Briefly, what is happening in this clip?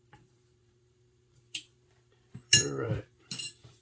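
Scattered clicks, clinks and knocks of small metal air-rifle parts and tools being handled and fitted.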